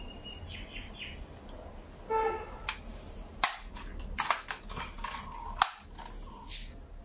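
Sharp clicks and taps from a 1:24 scale diecast metal Range Rover Evoque model being handled, its opening front doors and bonnet clicking as it is turned and closed up. The clicks come in a cluster between about two and six seconds in, the loudest near the end, and a short pitched squeak comes just before them.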